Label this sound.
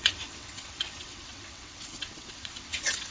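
chameleon chewing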